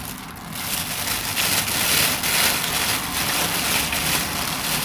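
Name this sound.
plastic bag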